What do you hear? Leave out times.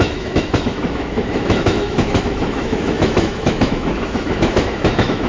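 JR East 205 series 5000 electric commuter train pulling out and accelerating past.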